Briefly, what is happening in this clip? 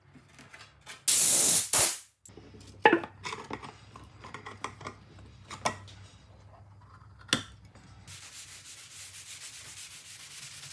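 Hand chisel paring and scraping out a notch in a softwood beam: runs of quick scratchy strokes, with two louder, harsher strokes.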